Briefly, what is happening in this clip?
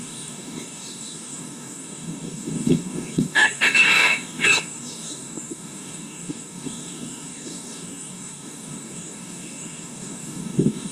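Roosters crowing in a challenge exchange between a wild red junglefowl and a decoy rooster.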